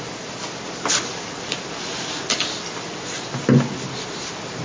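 Fly-tying scissors snipping the waste end of the tying thread: a few short sharp clicks over quiet room tone, with a louder tap a little past halfway.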